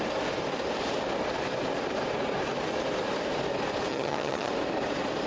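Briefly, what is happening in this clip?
A freight train of tank wagons rolls through at steady speed, with continuous rail noise and the clickety-clack of the wagon wheels.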